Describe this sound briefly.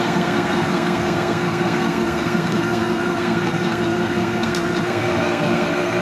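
Toy Miele washing machine running, its small electric motor whirring steadily as the drum turns, the hum shifting in pitch a few times.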